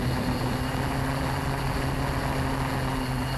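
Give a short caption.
Tarot 680 Pro hexacopter in flight, its electric motors and propellers humming close to the onboard action camera. The pitch wavers up and down as the motor speeds change.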